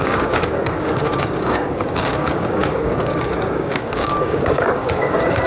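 Poker chips clicking and clacking as they are handled at the table, in quick irregular runs of clicks, with a louder cluster about four and a half seconds in.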